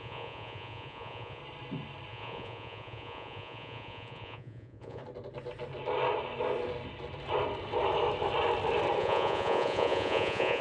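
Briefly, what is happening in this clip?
O gauge model freight train on three-rail track: a steady hum while the locomotive stands.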